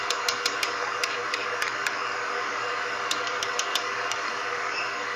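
Electric mixer running steadily, beating cake batter as blended banana is added, with scattered sharp clicks over its hum.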